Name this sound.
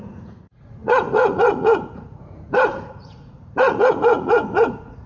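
dog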